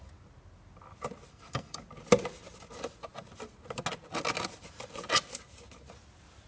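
Plastic ATF bottle and funnel handled while automatic transmission fluid is poured into the gearbox filler: irregular plastic clicks, taps and rubbing, the sharpest knock a little over one and a half seconds in and a quick cluster of sounds about three and a half to five seconds in.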